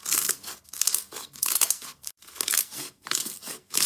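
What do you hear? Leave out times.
Slime being squeezed, stretched and kneaded by hand, giving a fast run of sticky crackles and little air pops.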